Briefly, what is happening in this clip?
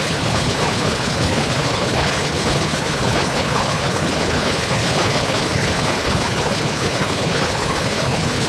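Waterfall cascading down a rocky gorge: a steady, even rush of falling water.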